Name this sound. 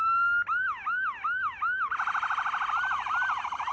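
police siren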